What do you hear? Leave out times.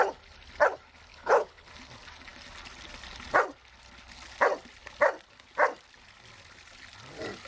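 Bernese mountain dog barking: about a dozen short single barks at irregular intervals, some coming in quick pairs.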